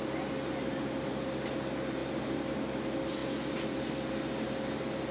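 Steady mechanical hum holding a constant pitch, with a faint tick about a second in and a short brushing hiss about three seconds in.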